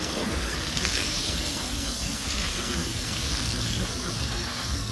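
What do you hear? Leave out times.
Water gushing steadily, as when a hose washes down a duck yard.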